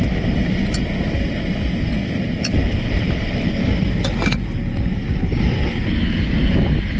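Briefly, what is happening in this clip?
Portable gas camping stove burner making a steady roar under a small aluminium cook pot, with a few sharp metal clinks as the pot lid is lifted and tongs work in the pot.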